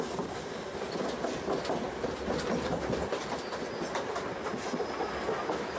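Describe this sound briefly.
Running noise of a suburban local train heard from its open doorway: wheels clattering over rail joints under a steady rumble.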